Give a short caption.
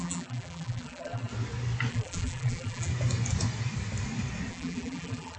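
Computer keyboard keys clicking in a soft, irregular patter as a command is typed, over a faint low hum.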